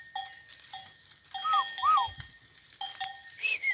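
A herd of goats on the move, with bells on the animals clanking irregularly and a few short rising-and-falling calls.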